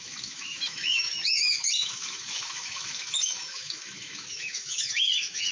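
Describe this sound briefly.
Caged zebra finches calling.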